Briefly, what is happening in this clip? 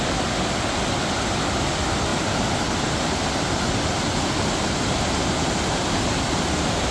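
Steady, even rush of fast-flowing mountain water, a waterfall or torrent, with no breaks or changes.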